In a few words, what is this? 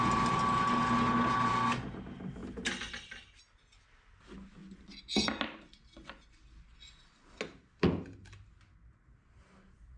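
motor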